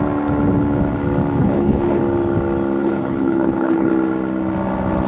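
Sentry 10V outdoor warning siren sounding its steady alert signal: a loud sustained chord of tones, with a lower tone joining about two and a half seconds in. Strong wind buffets the microphone underneath.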